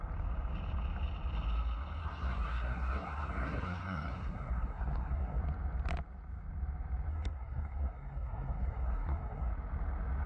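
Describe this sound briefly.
Motorcycle on the move, heard through a bike-mounted camera.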